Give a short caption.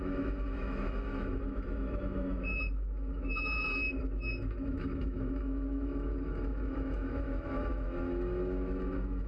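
Mitsubishi Lancer Evolution X race car's turbocharged four-cylinder engine, heard from inside the cockpit at racing speed, its pitch climbing repeatedly through the gears and dropping at each shift or lift, over a heavy drone of wind and road noise.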